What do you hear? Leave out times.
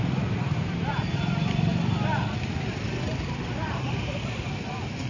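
Motorcycle and scooter engines running close by, a steady low hum.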